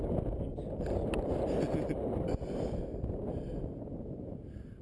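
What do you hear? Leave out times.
Wind rushing over the camera microphone as a mountain bike rolls over slickrock, with occasional sharp clicks and rattles from the bike.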